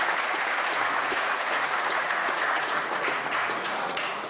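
Audience applauding: many hands clapping in a dense, steady patter, easing off slightly near the end.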